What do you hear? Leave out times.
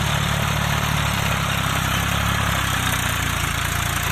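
Red farm tractor's diesel engine running steadily under load as it pulls a harrow through tilled soil.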